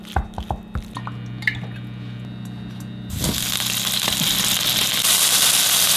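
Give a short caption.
A kitchen knife slicing ham into strips on a wooden cutting board, giving a scattering of soft taps and knocks. Later come a cluster of sharper knocks and a low hum.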